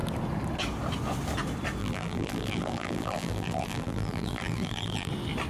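A nesting colony of herons, egrets and other wading birds calling: many short grunts, croaks and clicks overlapping, with a falling whistle about four and a half seconds in.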